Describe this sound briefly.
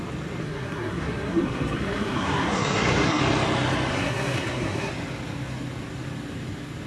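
A motor vehicle passing by.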